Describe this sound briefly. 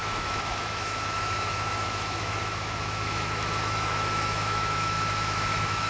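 Steady distant vehicle drone with a constant high-pitched whine through it; it eases off a little late on.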